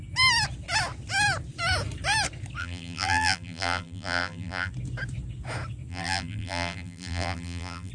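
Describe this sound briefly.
Dog barking repeatedly at a rat burrow being dug out: a few scattered barks.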